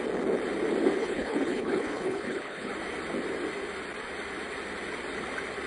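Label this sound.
rain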